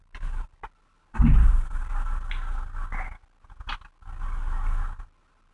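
A dollar bill's paper rustling and crinkling in short bursts as it is folded and pressed into a crease by hand, with a few small clicks and a soft thump about one and a half seconds in.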